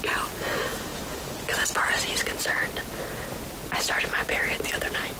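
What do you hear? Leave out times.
A woman whispering quietly, in short phrases with pauses between them.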